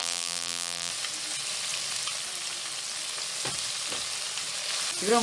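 Chickpeas in onion-tomato masala sizzling steadily in hot oil in a pan as pickle (achaar) is added, with a few light scrapes of a wooden spatula.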